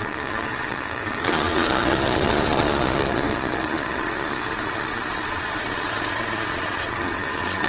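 Pillar drill switched on, its motor running with a steady hum; about a second in, a large Morse taper drill bit starts cutting into a thin aluminium panel, adding a louder, rougher cutting noise that carries on steadily.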